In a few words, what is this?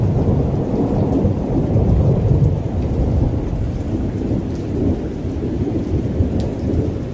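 thunderstorm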